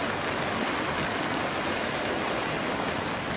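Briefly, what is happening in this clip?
Steady rush of the Geul river in flood, fast-moving floodwater surging along the house walls.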